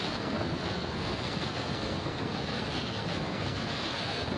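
Typhoon wind and driving rain, a steady dense rush with gusts buffeting the microphone.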